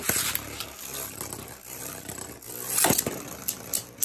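Two Beyblade Burst spinning tops, Poison Hydra and Cho-Z Achilles, are launched with a string launcher at the very start and then whir as they spin and grind around a plastic stadium. Sharp clacks as they collide come just after the launch, about three seconds in, and again near the end.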